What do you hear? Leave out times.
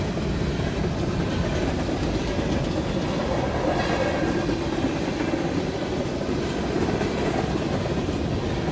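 A freight train of tank cars and covered hopper cars rolling steadily past, its wheels running loudly on the rails.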